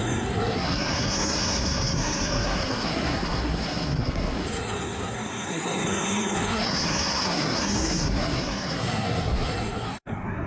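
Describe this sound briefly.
Whitewater rapids rushing close around a kayak, a dense hiss of churning water with splashes.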